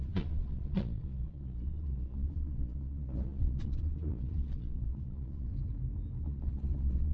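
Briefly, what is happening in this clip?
Car driving, its low road and engine rumble heard from inside the cabin.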